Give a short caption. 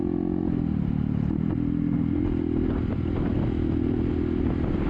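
Motorcycle engine running under way.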